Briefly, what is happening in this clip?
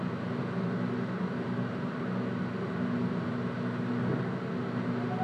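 Inside a Hitachi Rail tram of the GTT 8000 series: a steady low hum while it stands.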